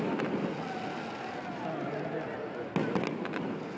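Aerial fireworks bursting overhead: a couple of sharp bangs at the start and a quick cluster of three or four about three seconds in, over the chatter of a crowd.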